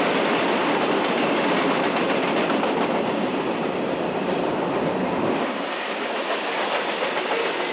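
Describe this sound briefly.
CSX freight train's cars rolling past, their steel wheels running steadily with a clickety-clack over the track.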